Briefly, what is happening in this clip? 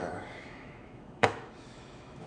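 Handling of a Samsung Galaxy Buds Pro charging case and earbuds on a wooden table: three sharp plastic clicks spread through, with soft knocks and rustles between them.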